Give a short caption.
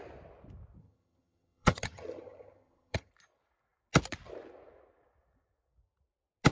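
Rifle fire.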